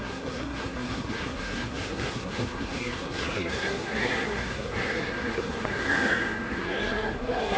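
Honey bees from a newly installed package colony buzzing around the hive, a steady drone. Short high chirps and whistles come in about halfway through.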